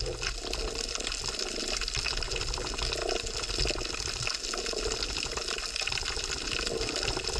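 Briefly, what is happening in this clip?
Water noise picked up by an underwater camera: a steady wash of moving water with short irregular strokes.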